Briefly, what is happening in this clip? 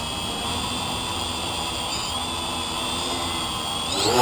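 X525 quadcopter's motors and propellers whining in flight, the pitch rising and falling as the throttle changes.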